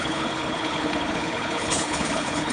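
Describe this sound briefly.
Duplo 1060 paper collator tower running with a steady mechanical hum and whine, as it idles and feeds one collated set at a time.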